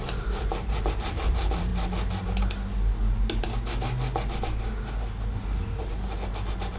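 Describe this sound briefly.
A computer mouse being slid and dragged across a desk, rubbing and scratching, with scattered light clicks, over a steady low hum.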